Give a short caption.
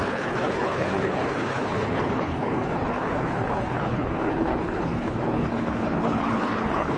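Single-engine propeller plane droning steadily in flight, with a few low engine tones that drift slightly in pitch over a steady rushing noise.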